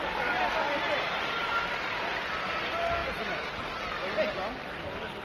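Arena crowd: many indistinct voices talking and calling out at once, with no single voice standing out.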